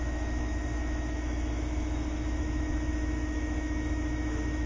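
Steady background hum: a low rumble with a few faint steady tones over it, unchanging throughout, with no splashes or other distinct events.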